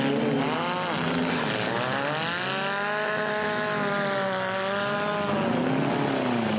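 Engines of several compact demolition derby cars revving and running under load, their pitch rising and falling with the throttle, one long rev swelling up and easing off in the middle.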